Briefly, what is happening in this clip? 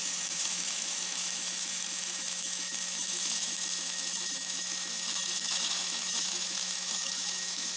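Stick-welding arc from a CHEM-WELD 7100 electrode on rusty steel, crackling and sizzling steadily as a bead is laid, with a steady low hum underneath.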